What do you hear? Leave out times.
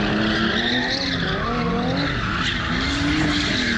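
Two drift cars sliding in tandem: their engines rev up and down constantly on and off the throttle over continuous tyre screech.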